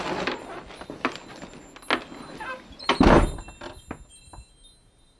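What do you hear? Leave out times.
A metal tubular wind chime jangling and ringing beside a wooden door.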